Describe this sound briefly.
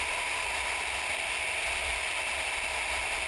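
Steady rush of wind and road noise from a camera on the bonnet of a Mercedes driven at speed, with a low buffeting rumble on the microphone. No rise or fall of engine revs stands out.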